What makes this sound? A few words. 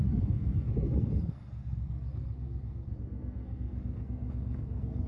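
truck engine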